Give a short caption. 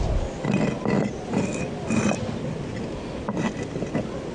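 Concrete blocks being set down on top of one another, a series of sharp knocks and clinks with a little scraping as each block is placed and shifted.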